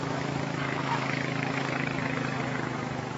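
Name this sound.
engine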